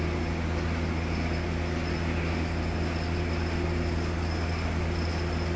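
A 1 HP Manjeet-model piston air compressor running steadily: an even low hum from its motor and pump, with a faint high whine above.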